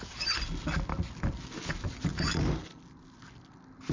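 Handling noises on a plywood workbench: a sharp knock as the old mower deck spindle is set down, bubble wrap crinkling in two spells as the new spindle is pulled out of it, and another knock near the end.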